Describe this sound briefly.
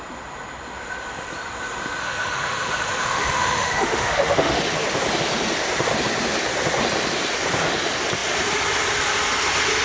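South West Trains Class 450 electric multiple unit running past on the nearest track.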